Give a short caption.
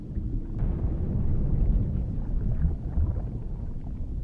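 Volcanic eruption rumbling deep and continuously, swelling and easing, with faint crackles and pops over the rumble.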